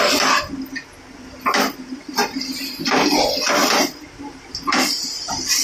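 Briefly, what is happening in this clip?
Black plastic spatula scraping and knocking against a nonstick pan as raw chicken pieces are stirred through a thick masala, in irregular strokes, with a faint steady hum underneath.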